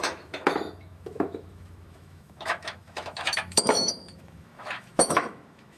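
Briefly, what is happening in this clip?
A long run of sharp metal clanks and clicks from wheel tie-down straps and their hooks being released on a steel car-hauler trailer, and from the trailer's rear stand jack being set.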